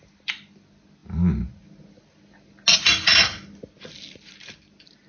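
Cutlery clinking against a plate of fried panko-breaded plaice: a small click early, then two sharp clinks close together about two and a half seconds in, the loudest sounds. A faint steady hum sits underneath.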